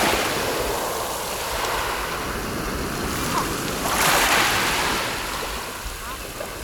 內埤灣, Su'ao Township - Sound of the waves
Sound of the waves, At the beach
Zoom H6 MS+ Rode NT4